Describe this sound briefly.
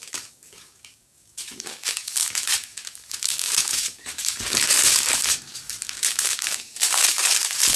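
Plastic packaging crinkling as it is unwrapped and handled: a clear plastic bag and a strip of small zip-lock sachets holding round diamond-painting drills. It comes in irregular spurts.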